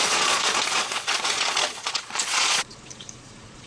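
Plastic cereal bag crinkling as small frosted shredded-wheat biscuits are poured into a ceramic bowl. It stops abruptly a little under three seconds in, leaving a faint low hum.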